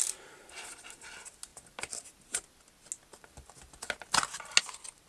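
Unboxing handling noise: a brief crinkle of plastic packaging at the start, then scattered light clicks and taps as a rigid black box's insert is pulled out by its ribbon tab. Two sharper clicks come near the end.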